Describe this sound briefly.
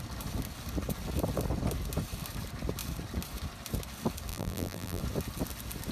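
Wind buffeting the microphone.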